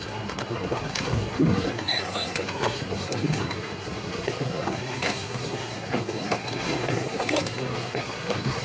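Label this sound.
outboard motor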